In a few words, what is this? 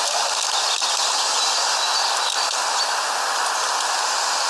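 birds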